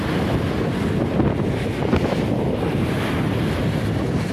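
Wind buffeting the microphone over choppy river water churning and splashing alongside a moving boat, a steady loud rush.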